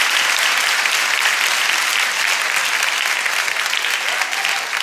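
Audience applauding, a dense patter of hand claps that slowly fades.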